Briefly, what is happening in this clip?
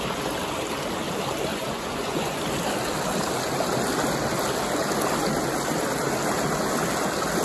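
Creek water rushing steadily over a shallow riffle and a low rock ledge.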